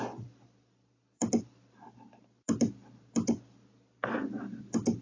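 Computer mouse button clicks, four sharp ones, each a quick double snap of press and release, with two duller, longer handling sounds between them.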